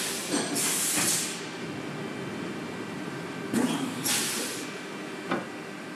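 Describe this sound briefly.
Steady hum of a CNC milling machine with scattered sharp metallic clicks and knocks as tools are fitted into holders and set up in the machine.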